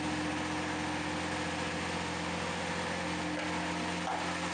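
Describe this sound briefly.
Pickup truck's engine idling steadily.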